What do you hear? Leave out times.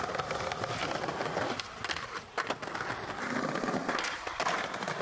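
Skateboard wheels rolling over paving.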